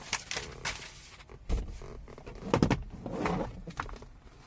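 Handling sounds: a sheet of paper rustling and an aluminium AC suction hose being moved about, with scattered clicks and a low thump a little under two seconds in.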